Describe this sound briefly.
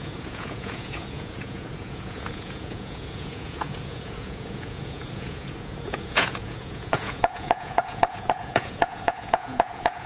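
Large knife mincing fish flesh on a wooden cutting board.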